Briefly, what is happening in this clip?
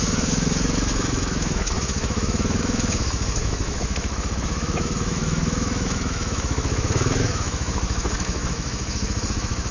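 Trials motorcycle engine running at low revs that rise and fall, heard from on the bike.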